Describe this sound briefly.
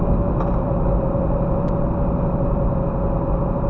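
Steady engine and road noise inside a truck cab at highway speed, starting abruptly; an engine drone holds one pitch.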